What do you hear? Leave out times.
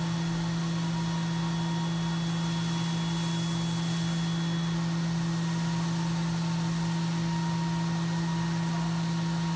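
CNC milling machine running: a steady low hum and hiss.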